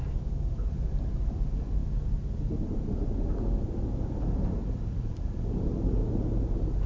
throwing ice and hearing manufacturing sounds across the river